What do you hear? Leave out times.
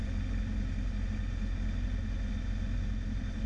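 Cessna 152's four-cylinder Lycoming O-235 engine and propeller running steadily, heard from inside the cockpit.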